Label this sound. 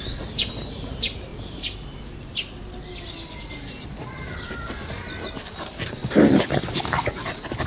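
dog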